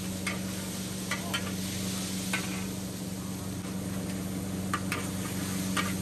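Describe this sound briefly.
A metal ladle scrapes and clinks irregularly against a steel wok as yellow noodles are stir-fried, over a steady sizzle and a constant low hum.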